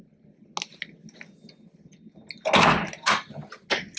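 Hotel room door with a lever-handle keycard lock being unlatched and pulled open from inside: a few faint clicks, then, about two and a half seconds in, a quick run of loud clacks and knocks from the handle, latch and door.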